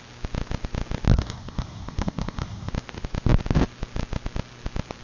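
Electrical static with a low mains hum on the audio line, cutting in and out in irregular short stretches. A sharp pop comes about a second in, and a louder crackle comes about three and a half seconds in.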